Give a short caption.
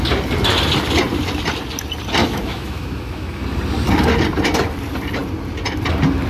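Kobelco hydraulic crawler excavator's diesel engine running under load, with repeated clanks and crashes of stone rubble as the bucket breaks up and drags a stone masonry wall.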